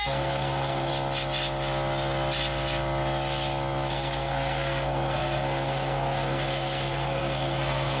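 Airbrush compressor running with a steady hum, while the airbrush sprays paint with a light hiss in short spurts. The hum changes pitch abruptly near the end.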